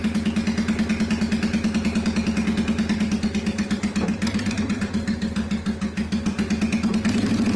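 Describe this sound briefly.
2005 Honda Shadow Spirit 750's V-twin running cold without choke just after start-up, loud and pulsing through Vance & Hines Straightshots pipes with no baffles.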